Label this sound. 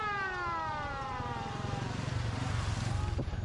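siren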